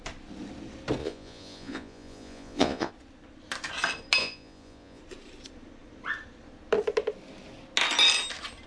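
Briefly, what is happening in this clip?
A string of separate clinks and knocks from kitchenware being handled while making a frappé: a plastic measuring cup and jug set down, a metal scoop tapping in a tin of chocolate powder, and ingredients tipped into a plastic blender jug.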